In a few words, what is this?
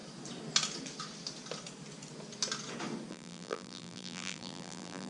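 metal tray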